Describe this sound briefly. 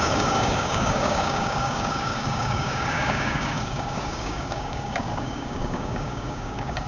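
Merlin Monarch 16mm-scale live-steam garden-railway locomotive running with a train of wagons, its steady sound fading gradually as it draws away, with a few faint clicks.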